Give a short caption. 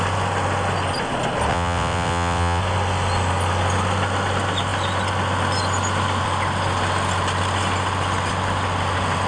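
Komatsu D65P crawler bulldozer's diesel engine running steadily under load as it pushes soil, a loud low drone whose note drops briefly a few times.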